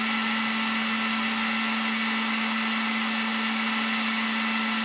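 Makita DHG181 18V cordless heat gun running steadily on its highest air speed and heat setting: an even rush of air over a constant motor hum.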